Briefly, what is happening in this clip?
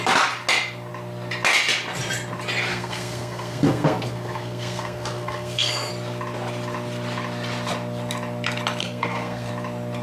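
Metal clanking and clinking as the sheet metal, tools and MIG gun are handled on a steel welding table.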